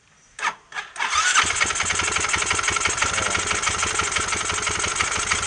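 Yamaha Mio MX 125 scooter's carbureted single-cylinder engine cranking briefly and catching about half a second in, then running steadily. It starts at once after a carburettor cleaning, a one-click start.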